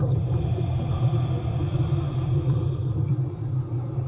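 Steady low rumble of water as heard underwater, with a faint hiss over the first three seconds, around a person wearing a dive mask and snorkel.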